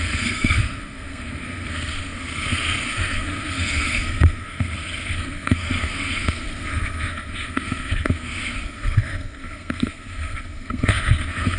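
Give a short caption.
Skis swishing and sliding through deep powder snow, heard from a camera worn by the skier.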